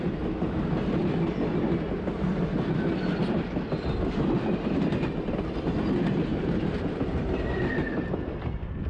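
Passenger train cars rolling past at speed, wheels clattering on the rails, the sound fading away near the end.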